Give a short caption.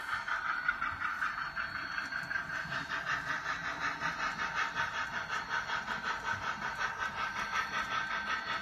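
Sound-equipped model steam locomotive running steadily.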